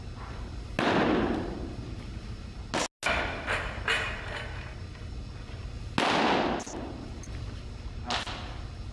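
A baseball smacking into a catcher's mitt twice, about five seconds apart, each sharp crack ringing in an echoing indoor training room. Smaller knocks come between the two catches, and a lighter knock near the end.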